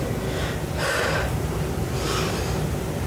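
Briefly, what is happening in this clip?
A woman breathing hard through a set of crunches.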